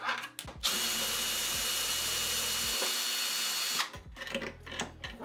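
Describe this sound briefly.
Greenworks cordless drill-driver backing out two screws.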